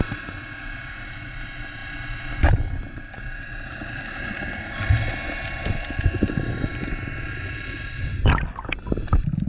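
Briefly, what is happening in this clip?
Underwater sound over a kelp reef: water noise with irregular clicks and crackling, and a few sharper knocks. For the first two-thirds, a steady whine of several high tones sits over it.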